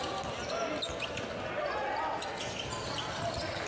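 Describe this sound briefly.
Gym ambience: a basketball dribbled and bouncing on a hardwood court under indistinct crowd chatter, with echo from the large hall. A few short, high sneaker squeaks.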